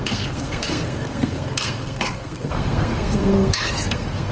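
Roti canai with egg and onion frying on an oiled flat iron griddle: a steady sizzle, with several short louder bursts spread through it.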